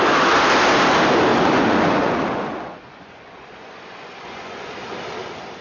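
Frecce Tricolori Aermacchi MB-339 jet formation roaring overhead in a flypast, a loud rushing jet noise. It drops away about two and a half seconds in to a fainter rushing that swells slightly and fades out.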